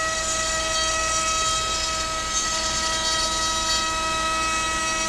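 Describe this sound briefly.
Kronos Robotics KRMx02 CNC router running, its spindle milling a dado into a plywood panel under a dust shoe: a steady whine of several tones.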